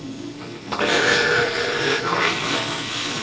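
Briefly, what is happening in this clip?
Steady low hum of an interrogation-room recording.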